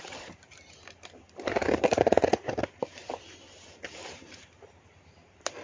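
Packing tape on a cardboard parcel being cut with a box cutter and pulled at: scratching, rustling and crackling tape. The loudest stretch is a rapid crackling rip about one and a half seconds in, and there is another about five and a half seconds in.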